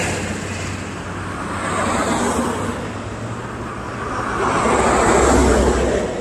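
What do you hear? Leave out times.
Road traffic driving past, several vehicles one after another.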